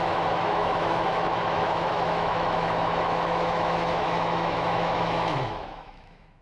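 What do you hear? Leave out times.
Countertop blender motor running steadily under load, blending a thick batter of overripe bananas and sunflower seeds.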